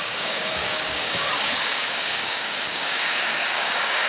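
Ivatt Class 2MT tank locomotive letting off steam: a loud, steady hiss as steam blasts out low around its cylinders, with the drain cocks open.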